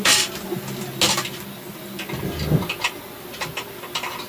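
Sharp plastic clicks and small knocks from a phone holder being fitted and adjusted on a ring light stand, the two loudest in the first second or so, then fainter ticks.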